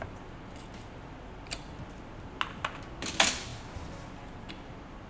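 A few scattered light clicks and taps of small tools and test clips being handled on a workbench, with one louder, brief scrape or rustle about three seconds in.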